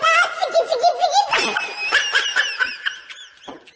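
A baby laughing hard in a run of short, high-pitched bursts that trail off near the end.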